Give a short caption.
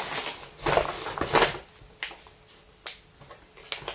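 Paper grocery bag and plastic food bags crinkling and rustling as they are handled and unpacked, in uneven bursts with short lulls.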